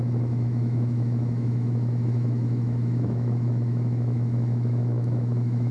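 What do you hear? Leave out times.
Cabin sound of an ATR 42-500's Pratt & Whitney Canada PW127 turboprop engines and six-blade propellers at climb power. There is a steady, loud low propeller drone with a fainter higher hum, over a wash of airflow noise.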